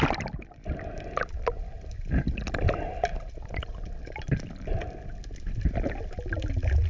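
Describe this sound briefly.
Water sloshing and gurgling heard underwater through a submerged camera's housing, with a steady low rumble and scattered sharp knocks and clunks.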